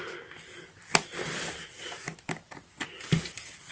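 A plastic double CD jewel case being handled: faint rustling with a few sharp plastic clicks, the clearest about half a second in.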